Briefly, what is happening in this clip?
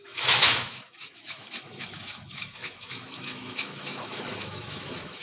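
Dry coconut husk fibre being scraped and torn off a sprouted coconut by hand.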